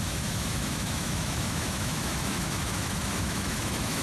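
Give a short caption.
Heavy surf crashing and whitewater washing up a sand beach, a continuous rushing roar with wind buffeting the microphone.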